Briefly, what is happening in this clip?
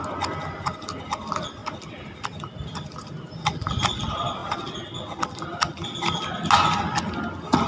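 Caged common hill myna close to the microphone.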